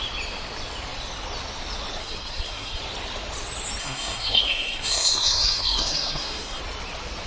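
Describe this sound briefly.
Canaries and Gouldian finches giving many short, high chirps and calls scattered throughout, over a steady background hiss.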